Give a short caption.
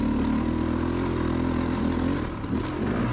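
KTM 300 two-stroke dirt bike engine running under way, its revs rising and falling with the throttle.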